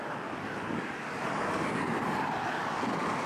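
Steady rushing noise of road traffic, swelling slightly in the middle.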